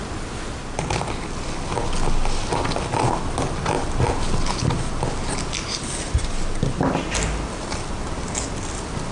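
Knife cutting through soft vanilla sponge cake inside a metal cake ring, with fingertips pressing the sponge into place: soft scratching and light, irregular ticks and taps.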